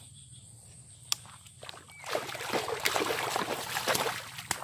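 Hooked striped snakehead thrashing and splashing at the water's surface as it is hauled out on the line, a burst of splashing starting about two seconds in and lasting a little over two seconds. A single sharp click comes a little over a second in.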